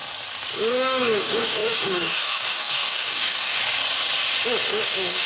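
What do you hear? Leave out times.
Steaks sizzling in a frying pan with onions as they are turned over with tongs.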